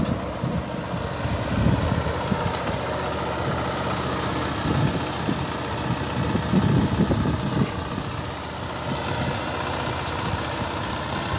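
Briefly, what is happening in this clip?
VST Shakti 130 power tiller's single-cylinder diesel engine running steadily with a fast knocking beat while the walk-behind tractor works through field soil.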